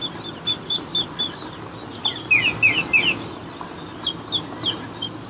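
Small songbirds singing: a run of short, evenly spaced high chirps, then a louder phrase of quick falling notes near the middle, then more quick high notes.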